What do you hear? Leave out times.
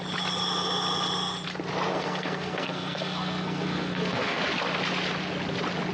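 A boat engine idling with a steady low hum.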